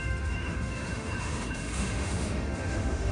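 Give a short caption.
Freight train of tank cars and hopper cars rolling past over a grade crossing: a steady, dense rumble of wheels on rail.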